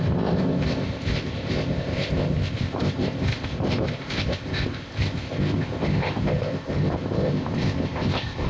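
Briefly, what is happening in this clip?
Passenger train running along the track, heard from the doorway of a moving coach: a steady rumble of wheels on rail with a run of clickety-clack over the rail joints.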